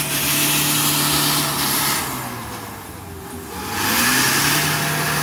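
Off-road 4x4 engine running hard under load, its revs sagging and quietening about halfway through, then climbing again.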